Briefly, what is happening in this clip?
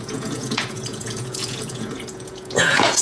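Filtered water streaming from a Sawyer Mini filter into a stainless-steel kitchen sink as the plastic bottle above it is squeezed by hand, played at double speed.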